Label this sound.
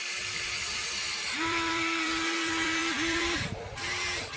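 RC excavator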